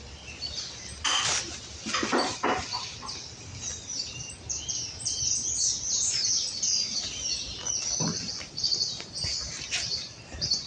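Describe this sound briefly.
Birds chirping faintly: a steady run of many short, high chirps and twitters.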